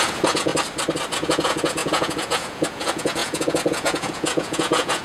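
Felt-tip marker writing on paper: faint, quick scratchy strokes as letters are written out one after another.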